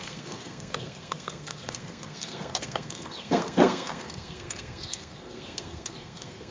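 Wood fire burning in a barbecue grill's firebox, crackling with scattered small sharp pops. Two louder short sounds come close together a little past the middle.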